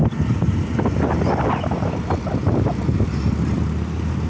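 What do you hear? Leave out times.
Wind buffeting the microphone over road and tyre noise while riding an electric motorcycle.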